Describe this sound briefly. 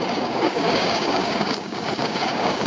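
Steady rush of water and spray along the hulls of a Hobie Tiger F18 catamaran sailing fast in strong wind, mixed with wind buffeting the microphone.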